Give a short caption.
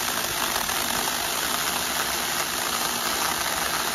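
Saker 4-inch 20-volt battery mini chainsaw running steadily under load as its chain cuts down through a 3-inch branch.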